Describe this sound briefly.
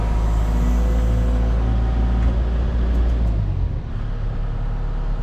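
Cat 306 mini excavator's diesel engine running steadily under load as the bucket digs a trench.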